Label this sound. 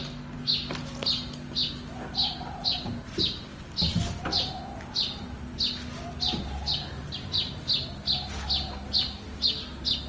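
car starter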